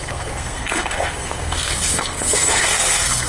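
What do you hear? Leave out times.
A hooked carp splashing at the surface as it is brought to the bank and netted.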